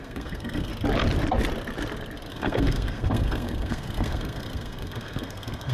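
Mountain bike rolling fast down a rough dirt trail: steady tyre and ride noise with a handful of sharp knocks and rattles as the bike hits rocks and roots, the loudest about a second in.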